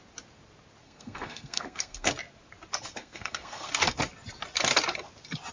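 Light, irregular clicks and taps of small metal lighter parts being handled, starting about half a second in.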